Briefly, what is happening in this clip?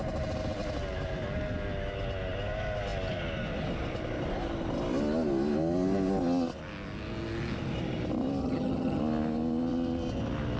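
Yamaha YZ85 two-stroke 85cc dirt bike engine revving up and dropping back again and again as the rider accelerates, shifts and rolls off the throttle.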